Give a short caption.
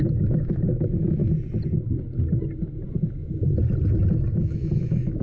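Underwater sound picked up by a diver's camera: a steady low rumble of water and bubbles.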